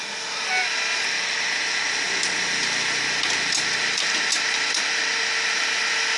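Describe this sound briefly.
HP LaserJet Pro MFP M177fw colour laser printer going through its power-on start-up.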